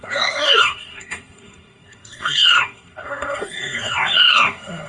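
Newborn kittens mewing: about four short, high-pitched calls that each fall in pitch, some overlapping, with quiet gaps between.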